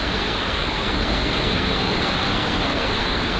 牛角, Nangan Township - Walking in the temple
Walking in the temple, Sound of the waves, Dogs barking